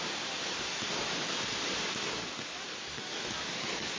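Fireworks: a row of spark-fountain gerbs hissing steadily, with dense crackling and a few sharp pops from small aerial shells.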